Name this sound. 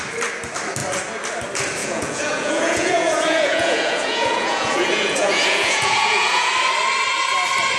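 basketball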